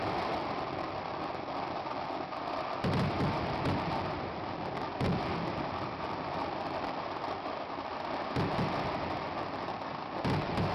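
Kerala temple fireworks (vedikkettu) going off in a loud, unbroken barrage of massed firecrackers: dense crackling with heavier booms standing out every second or two.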